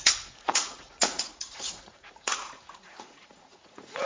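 Stage swords clashing in a staged fight: an irregular run of sharp metal clacks, most of them in the first two and a half seconds, then a few more sparse ones.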